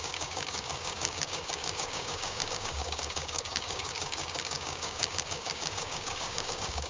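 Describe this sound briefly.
Older mechanical (non-computerized) sewing machine running steadily while stitching fabric, with a fast, even ticking.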